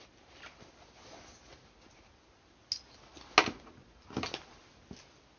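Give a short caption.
A fur hat handled in the hands: faint cloth rustling.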